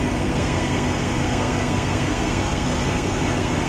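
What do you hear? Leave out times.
Steady machinery din of a ship's engine room: a constant drone over a fast, even low throb, unchanging throughout, with a couple of faint small clicks.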